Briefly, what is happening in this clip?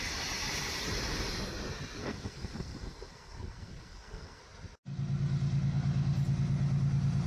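Freight train passing, its wagons rolling by with a steady rumble and hiss that fades away.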